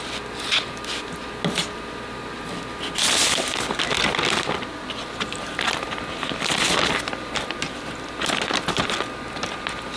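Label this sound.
plastic bag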